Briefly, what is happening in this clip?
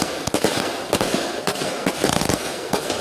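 Sky Vandal 404-shot 20 mm F3 compound firework firing in rapid succession.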